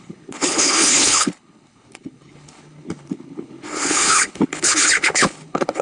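Cordless drill driver driving wood screws through a timber upright into a wooden planter, in four short bursts of a second or less. The motor's whine rises and falls within each burst.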